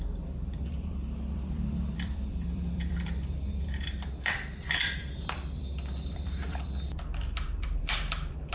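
Hard plastic clicks and light knocks as the casing of a 20 V cordless-tool battery pack is fitted back together and a screwdriver is set into its screws, the sharpest about four, four and a half and seven and a half seconds in, over a steady low hum.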